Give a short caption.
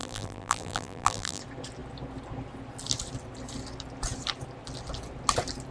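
A fork mashing boiled eggs, cheese spread and mayonnaise in a stainless steel bowl: soft squishing with irregular light clicks and scrapes of the fork against the bowl.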